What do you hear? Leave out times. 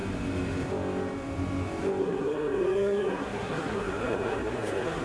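Audi R8 race car engine heard from the cockpit at full throttle.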